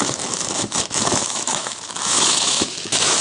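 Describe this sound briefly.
Thin clear plastic wrap being pulled off a cardboard box and crumpled in the hands.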